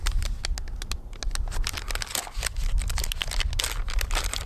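Plastic soft-bait bag crinkling in the hands as it is handled and its resealable top is peeled open, a rapid run of small crackles over a steady low rumble.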